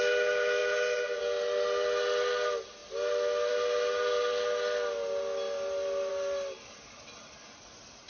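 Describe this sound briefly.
A narrow-gauge steam train rumbles along with scattered clicks and clanks from its wheels and cars.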